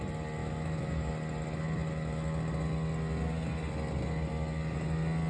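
Backpack brush cutter's small petrol engine running steadily at idle, rather noisy. The engine note changes abruptly near the end.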